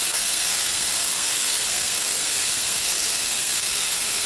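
Metal lathe running, turning a cone point on the end of a small steel screw: a steady hiss, with two short chirps about half a second in and near the end.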